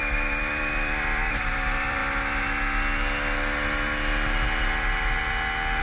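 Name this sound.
race car engine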